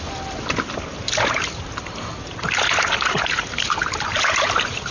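Hands splashing and sloshing in shallow muddy water, groping through the mud for catfish. The splashing comes in short, irregular strokes that grow busier after about the middle.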